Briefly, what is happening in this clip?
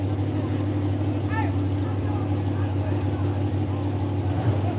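Drag-racing car engines running steadily at the starting line.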